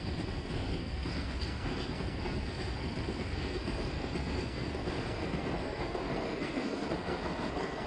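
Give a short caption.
A long freight train of loaded open-top wagons rolling past at speed: a steady, loud rumble and rattle of steel wheels on the rails, with clickety-clack over the rail joints and some wheel squeal.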